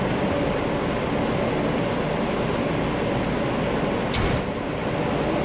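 Steady rumble of coaches at a bus terminal, with a sharp thump about four seconds in and another near the end.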